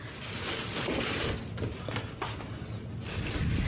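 Thin plastic freezer bag crinkling and rustling as it is handled and filled with raw meat, with a low thud near the end.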